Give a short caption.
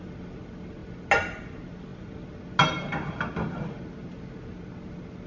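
Kitchenware clinks and knocks as a frying pan is handled on the stove and chopsticks work between the rice bowl and the pan.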